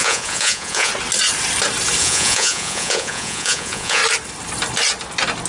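A wooden spoon stirring and scraping through blended tomato and sautéed onions in an aluminium pot, in irregular strokes about twice a second, over the sizzle of the frying.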